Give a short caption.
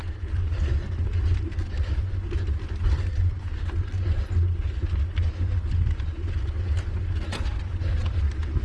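Mountain bike climbing a cobblestone road, heard through a handlebar-mounted camera: a steady low rumble with rattling from the tyres and bike shaking over the cobbles.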